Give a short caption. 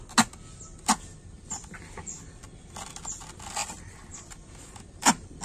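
A large knife chopping and shaving the fibrous green husk of a tender coconut: irregular sharp cuts with pauses between them.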